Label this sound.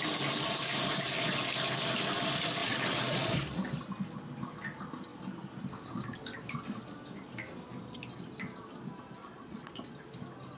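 water tap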